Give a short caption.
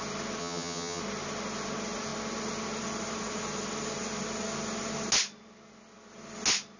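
A homemade oil-filled high-voltage capacitor bank, charged from a flyback supply, discharging across a spark gap.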